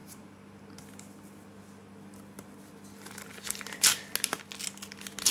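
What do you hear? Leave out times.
A Pokémon card booster wrapper being torn open and crinkled by hand.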